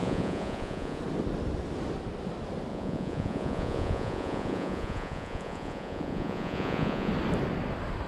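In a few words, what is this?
ocean surf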